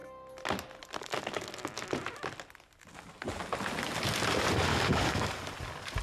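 A tree falling: a run of sharp wood cracks and snaps, then a swelling crash of branches that peaks about five seconds in and dies away.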